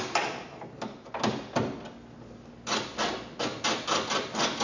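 Ratchet and 10 mm socket clicking while loosening the bolts that hold the window glass to the regulator inside a car door: a few scattered clicks, then a quick run of clicks about three seconds in.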